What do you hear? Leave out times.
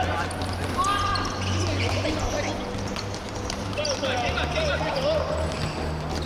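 Players shouting and calling out during a football game on an outdoor hard court, with repeated thuds of balls being kicked and bouncing on the court surface.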